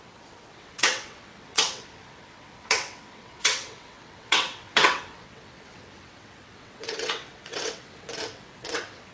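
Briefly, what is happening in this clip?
Metal controls of an Odyssey U-010 stereo amplifier being worked by hand, a series of crisp mechanical clicks.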